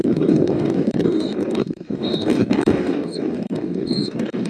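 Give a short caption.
Wind gusting on the outdoor nest-cam microphone, with rustling and light knocks from the stick nest as the adult bald eagles move about.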